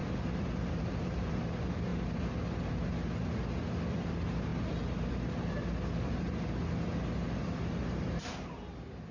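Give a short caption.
Grooming-salon pet dryer blower running steadily: a loud rush of air over a low motor hum.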